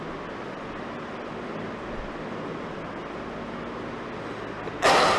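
Steady hiss and low hum of room background noise. About five seconds in comes a sudden loud rush of noise that fades away over about a second.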